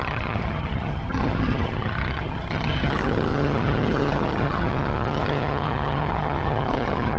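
Large fireworks display bursting in quick succession: a dense run of bangs and crackle over a steady low rumble, loudest about three to four seconds in.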